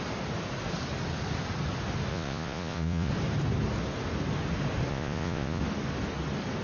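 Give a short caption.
Heavy rain falling steadily, with thunder rolling over it.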